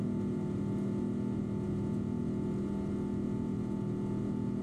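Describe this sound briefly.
Cabin noise of a Boeing 777-200 airliner in flight: a steady drone of engines and rushing air, with a strong low hum and a few fixed tones above it.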